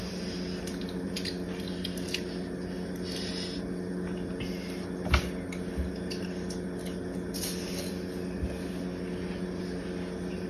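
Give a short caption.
A steady low hum with a few faint clicks and knocks.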